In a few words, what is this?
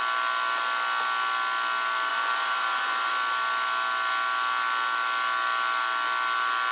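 electrical hum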